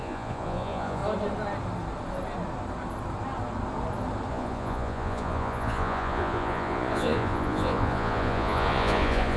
Xindian, Shitan Township, Miaoli County - Parking lot
Parking lot in convenience store, traffic sound, Many high school students gather in chat, Many heavy motorcycle enthusiasts gather here to chat and take a break, Binaural recordings, Sony PCM D100+ Soundman OKM II
1 November 2017, ~21:00